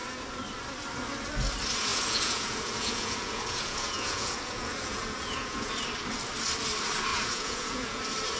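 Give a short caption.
A colony of honey bees buzzing steadily on the exposed comb of an opened wooden hive box.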